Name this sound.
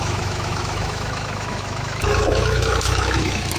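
toy dump truck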